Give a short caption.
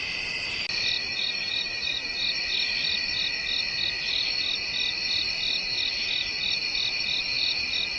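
Steady chorus of crickets and other insects, trilling high and continuously.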